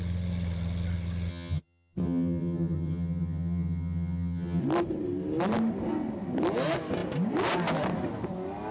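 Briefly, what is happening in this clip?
Lamborghini Aventador V12 idling steadily.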